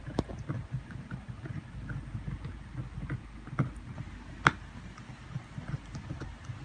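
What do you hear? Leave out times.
A corgi puppy and a miniature dachshund puppy gnawing on a chew bone together: irregular clicking and crunching of teeth on the chew, with a few sharper clicks.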